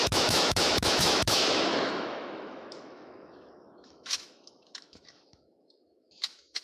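Riley Defense RAK-47 rifle in 7.62×39 firing a rapid string of about nine semi-automatic shots, roughly four a second, emptying the magazine into a fire extinguisher. The shots give way to a hiss that fades over the next few seconds as the punctured extinguisher vents, with a few light clicks near the end.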